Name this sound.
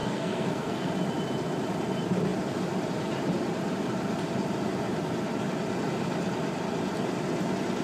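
road train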